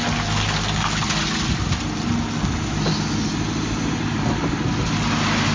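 Hyundai 140 excavator's diesel engine running steadily under hydraulic load as it lifts a bucket of soil out of a trench. Near the end there is a rush of dirt spilling from the bucket onto the spoil pile.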